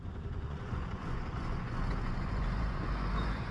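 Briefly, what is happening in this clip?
A Tata diesel bus passing close by on a gravel road.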